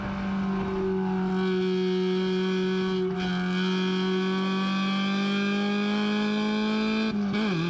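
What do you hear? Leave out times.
Engine of a Mazda race car heard from inside the car, running hard with its pitch climbing slowly along the straights. The pitch drops sharply and comes back a few times for the corners.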